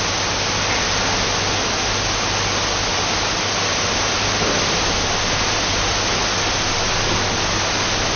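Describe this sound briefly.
Dense, steady hiss and crackle of many sparklers burning at once, over a steady low hum.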